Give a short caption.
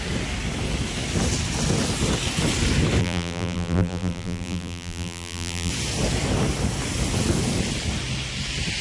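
Wind buffeting the phone microphone over the steady hiss of a rain-soaked street.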